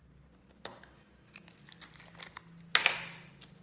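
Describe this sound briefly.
Slime being squeezed out of a clear plastic tub and pulled apart by hand in a plastic bowl: scattered sticky crackles and tearing pops.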